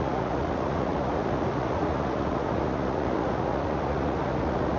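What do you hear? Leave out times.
Flood-swollen river pouring through rocky rapids: a loud, steady rush of whitewater.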